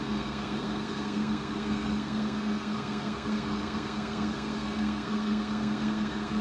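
Tool and cutter grinder's motor running with its abrasive wheel spinning, a steady, even hum with no load on the wheel.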